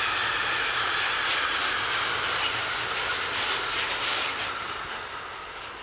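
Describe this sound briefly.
Long intermodal freight train of container flat wagons rolling past close by, a steady loud noise of steel wheels on rails.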